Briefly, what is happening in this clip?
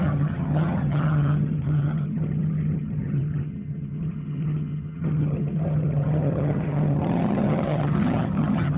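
Off-road enduro motorcycle engines revving hard and easing off over and over, their pitch rising and falling continuously.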